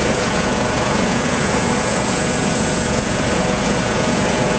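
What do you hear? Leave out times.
Coast Guard HH-65 Dolphin helicopter running on the ground with its rotors turning: a loud, steady rush of rotor and turbine noise with a constant high whine over it, holding unchanged throughout.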